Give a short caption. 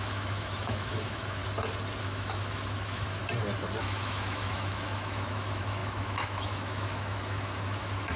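Wooden spatula stirring and scraping a nonstick frying pan of sautéing canned mackerel, tomato, onion and chayote, over a steady sizzle. The spatula gives sharp taps against the pan here and there.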